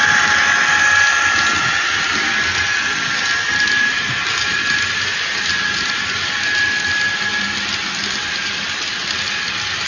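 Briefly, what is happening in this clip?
Fleischmann N-scale DB class 1600 (ex-NS 1600) electric locomotive model with DCC sound, its decoder playing a steady electric-locomotive whine through the model's small speaker over the light rattle of tank wagons rolling on the track.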